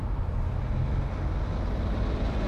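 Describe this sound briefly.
Semi truck's diesel engine passing close, the engine note growing and climbing slightly as it draws level. It ends with sharp knocks and clatter as the low-deck trailer rolls by.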